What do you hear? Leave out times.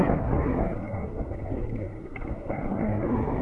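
Downhill mountain bike rattling over a rocky, stony singletrack at speed: tyres rumbling and clattering on loose stones and the bike knocking, mixed with wind buffeting the helmet camera's microphone.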